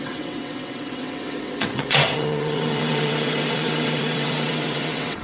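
A sharp click about one and a half seconds in, then a microwave oven running with a steady hum that cuts off suddenly shortly before the end.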